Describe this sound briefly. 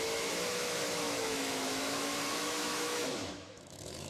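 Modified two-wheel-drive pulling truck's engine at full throttle hauling the pulling sled.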